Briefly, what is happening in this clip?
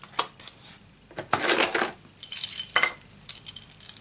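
Stamping supplies handled on a craft desk.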